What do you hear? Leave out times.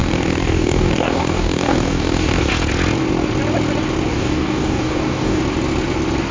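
Eicher tractor's diesel engine running steadily, driving the pump that sucks water out of the pond through the hose.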